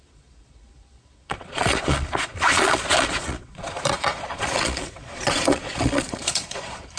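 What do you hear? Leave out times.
Bags being handled and packed on a table: fabric rustling, scraping against the tabletop and a laptop.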